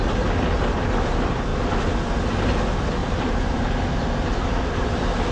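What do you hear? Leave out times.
Non-AC sleeper bus on the move, heard from inside the driver's cabin: a steady diesel engine drone and road noise, with the bus body rattling.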